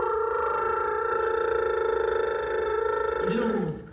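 A steady high-pitched note held for nearly four seconds. It starts suddenly and cuts off just before the end, with a brief low voice sound under it near the end.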